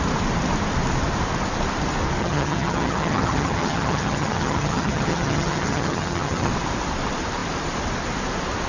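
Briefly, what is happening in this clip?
Steady rain falling.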